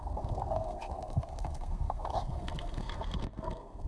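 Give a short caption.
Water sloshing and rushing against an action camera's waterproof housing during a freedive.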